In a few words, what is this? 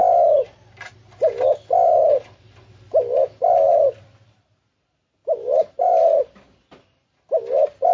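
dove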